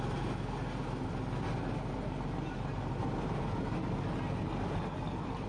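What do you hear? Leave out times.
Large old road roller's engine running steadily, a deep, even rumble.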